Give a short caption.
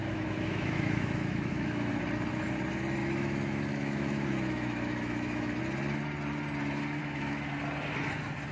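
Diesel engine of heavy earthmoving machinery running, its pitch rising and falling as the revs change.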